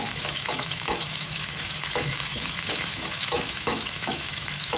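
Tempering of onion, garlic, dried red chillies and seeds sizzling in hot oil in a non-stick pan, stirred with a spatula that taps and scrapes against the pan now and then.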